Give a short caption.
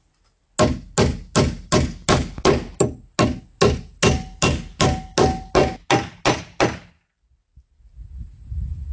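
Claw hammer driving nails through galvanized steel angle brackets into a softwood timber post and beam.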